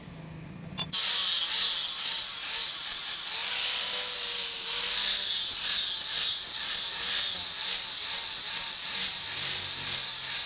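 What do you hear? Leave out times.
Handheld electric angle grinder running against the car leaf-spring steel of a sword blade, its high motor whine wavering in pitch as the disc bears on the metal.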